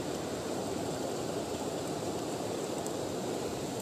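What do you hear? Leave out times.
Steady rush of flowing river water, an even wash of noise with no change throughout.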